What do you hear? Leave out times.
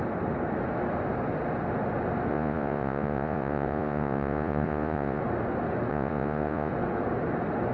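Steady whirring hum of a JR Kyushu 787 series electric train standing at the platform with its onboard equipment running, even in level throughout.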